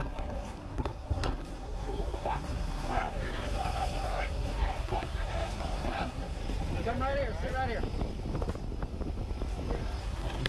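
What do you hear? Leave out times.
Propeller engine of a skydiving jump plane running steadily with a loud drone.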